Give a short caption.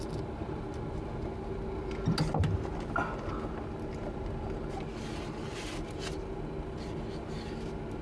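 Hands handling heavy electrical cables and wiring hardware.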